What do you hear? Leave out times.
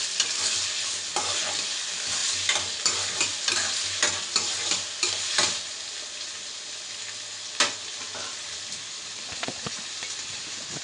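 Chopped onions sizzling in hot oil in a kadai, with a steel spoon clicking and scraping against the pan as they are stirred.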